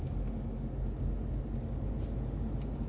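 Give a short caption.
Car driving, heard from inside the cabin: a steady low engine and road hum, with scattered short clicks and knocks at irregular moments.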